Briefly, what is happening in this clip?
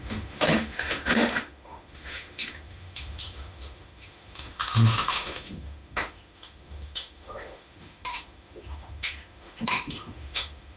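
Metal spoons and chopsticks clinking and scraping against ceramic bowls during a meal, a scattering of separate clinks.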